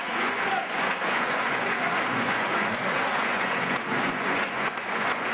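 A large crowd of seated diners applauding steadily: a dense, even patter of many hands clapping.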